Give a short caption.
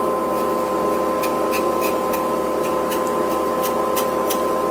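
Paper towel rubbed along the steel blade of a yanagiba knife: a dry, scratchy rustle made of many small irregular clicks. A steady hum with a few clear tones runs underneath.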